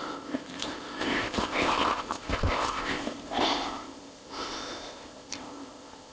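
Footsteps and the rustle and crackle of dry weeds and twigs as someone pushes through undergrowth, with a few close sniffs and breaths; the crackling is densest in the middle, and one louder breath follows about three and a half seconds in.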